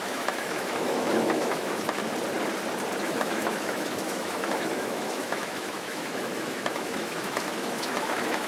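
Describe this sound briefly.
Heavy thunderstorm rain pouring down steadily, with drops close by landing in sharp ticks.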